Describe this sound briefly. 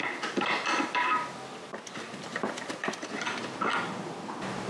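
Loose metal washers and bolts from a motorcycle fork yoke clinking and clattering as they are prised off and handled.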